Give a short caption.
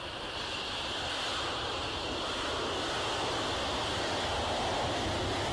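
F-16 fighter jets taxiing past with engines running: a steady high-pitched jet whine over a broad roar that grows louder as the jets come by.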